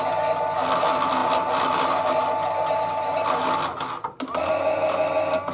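Toy washing machine's small electric motor whining steadily as it turns the drum through the wash. About four seconds in it cuts out for a moment, then starts again at a slightly different pitch.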